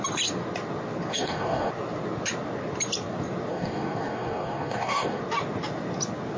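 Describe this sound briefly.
Thin plastic yogurt cup squeaking and crackling at irregular moments as it is squeezed and tipped over a blender jar.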